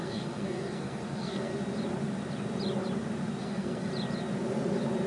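A car engine idling, heard from inside the cabin as a steady low hum, with short high bird chirps coming every second or so at irregular intervals.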